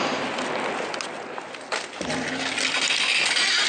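Echo and rumble of an explosive door-breaching charge dying away, fading over about two seconds. A second, lower rush of noise follows about two seconds in.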